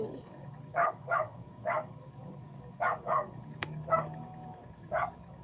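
Dog barking repeatedly: about seven short barks at irregular gaps, with a single sharp click about three and a half seconds in.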